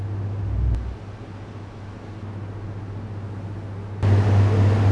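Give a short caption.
Ceiling air-conditioning unit running as room noise: a steady low hum under a hiss.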